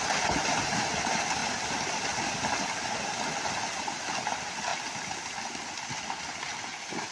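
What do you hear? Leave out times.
Landslide: soil and rocks sliding and tumbling down a hillside, a continuous rumbling rattle of many small knocks.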